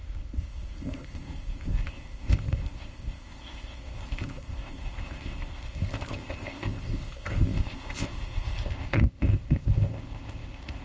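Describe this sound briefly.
Sailing dinghy under way in choppy water: a steady low rumble of wind on a deck-mounted microphone and water rushing past.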